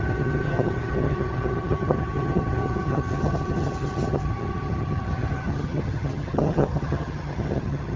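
Passenger train running along the track, a steady rumble heard from the coach window with wind on the microphone. A horn sounds one steady note for about six seconds from just after the start, and a few sharp clicks come later on.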